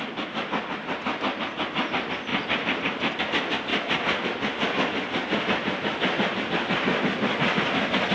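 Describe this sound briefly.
Steam locomotive working hard as it hauls a passenger train, its regular chuffing exhaust beats growing steadily louder as it approaches.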